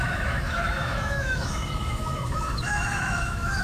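Rooster crowing twice, each a long crow of over a second.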